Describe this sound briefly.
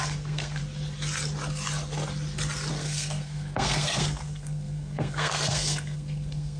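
Metal whisk stirring rice-flour batter in a stainless steel bowl, breaking up the lumps that form when the flour is mixed with cold water: soft, irregular swishing strokes with a few sharp clinks of the whisk against the bowl.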